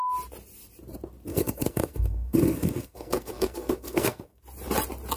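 A steady test-card beep for about half a second at the start, then scissors snipping and cutting open a small cardboard package, with rustling and scraping of the packaging.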